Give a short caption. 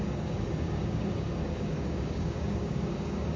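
Steady low rumble of a Boeing 777-200 full-motion flight simulator's cockpit, playing simulated aircraft noise on final approach.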